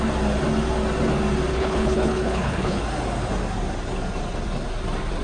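Engine of a mini crawler crane-excavator running as the tracked machine climbs onto a truck bed. A steady engine note fades out about three seconds in, leaving a rough, even mechanical noise.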